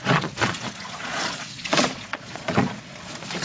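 A collapsible net fish trap being emptied into a plastic boat: irregular knocks and slaps as the trap's frame and the catch hit the hull, over the rustle of wet netting.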